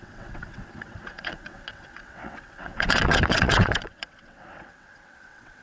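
A wet dog shaking itself off, with a camera strapped to it: about a second of rapid, rhythmic flapping and rattling, some six shakes, midway through. Softer rustling and knocks come before it, and a faint steady hiss follows.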